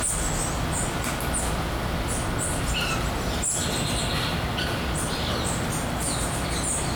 Ondina, Salvador - Bahia, Brazil - A small urban farm.
The most beautiful urban garden. Mango, Passion Fruit, Coconut and Papaya Trees. Dogs, Cats, Tortoises, Turkeys and Chickens, and of course the ambience of Brazil.